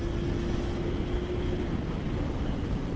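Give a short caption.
Yamaha R3's parallel-twin engine cruising in sixth gear on its stock exhaust, its steady tone sinking slowly in pitch as the bike eases off a little. Heavy wind noise over the microphone.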